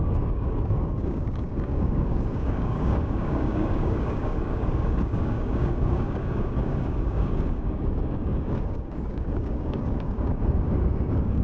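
Loud rushing noise of riding a Yamaha Fascino scooter along the road: wind on the microphone with engine and road noise beneath. It cuts off suddenly near the end.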